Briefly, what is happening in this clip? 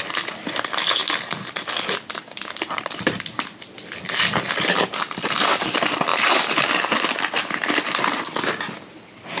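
Foil wrapper of a trading-card pack being torn open and crinkled by hand.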